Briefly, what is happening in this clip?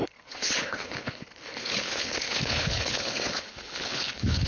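Dry leaf litter and twigs on a forest floor rustling and crackling irregularly as a hand pushes through them to pick mushrooms.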